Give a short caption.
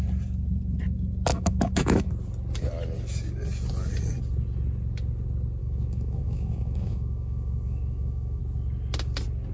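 Car engine idling steadily, heard from inside the cabin as a low hum.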